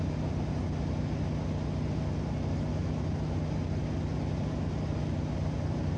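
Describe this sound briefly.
An engine running steadily at a constant speed, with a strong low hum.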